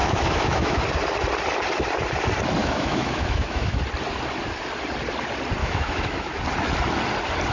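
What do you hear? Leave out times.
Small surf washing in over a flat, shallow sandy beach, with wind rumbling on the microphone.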